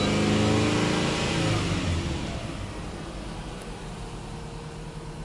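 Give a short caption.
A few knocks.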